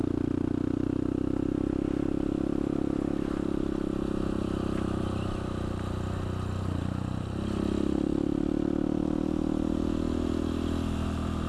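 Motorcycle engine running steadily under way, its pitch dipping briefly about six and a half seconds in and then picking up again.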